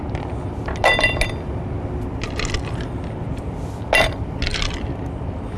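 Ice cubes dropped by hand into a cup, one at a time, each landing with a sharp clink. About half a dozen clinks are spread a second or so apart, and one about a second in rings briefly.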